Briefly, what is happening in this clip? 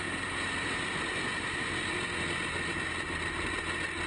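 Racing kart engine heard on board, running steadily at race pace through the lap.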